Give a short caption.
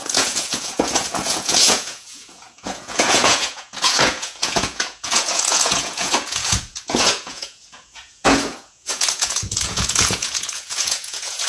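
A 2020 Select baseball card box being opened by hand, with the crinkling and rustling of its wrapper, cardboard and foil card packs as the packs are slid out and stacked, broken by a few short pauses and knocks.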